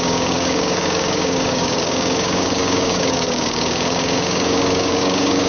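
Small gasoline lawn mower engine fitted with a GEET fuel processor, idling steadily with its exhaust closed off in closed loop.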